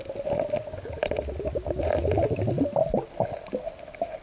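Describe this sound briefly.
Underwater recording of a river-bed being worked by hand: water gurgling and bubbling in two loud spells, with scattered sharp clicks of stones knocking together as gravel is fanned and moved.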